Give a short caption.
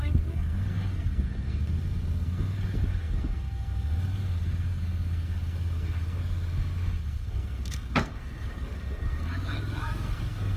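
Can-Am Outlander quad's engine running steadily at low speed.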